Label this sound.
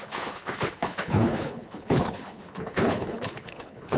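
thrown objects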